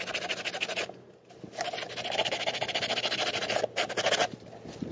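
Hand tool scraping back and forth along the edge of a cured fiberglass motorcycle fairing to trim it smooth, in quick repeated strokes with short pauses about a second in and near the end.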